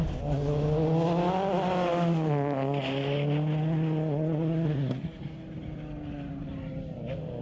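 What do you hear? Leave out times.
Rally cars at full effort on a tarmac special stage, their engines revving up and dropping back over and over through gear changes and braking.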